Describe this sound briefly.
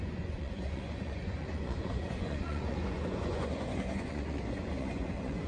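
Union Pacific freight train passing close.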